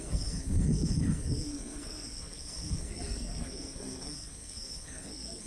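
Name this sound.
insects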